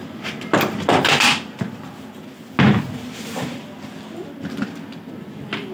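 Several sharp knocks and clatters, the loudest a single thump about two and a half seconds in.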